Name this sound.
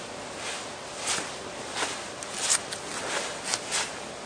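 footsteps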